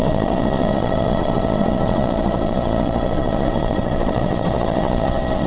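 Helicopter's engine and rotor heard from inside the cockpit as it lifts off the grass and turns into a hover: a steady whine with several fixed tones over a dense low rotor rumble.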